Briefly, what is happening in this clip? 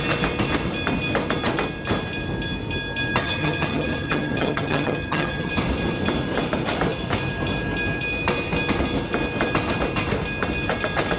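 Electric suburban train running through a level crossing, its wheels rumbling and clattering over the rail joints.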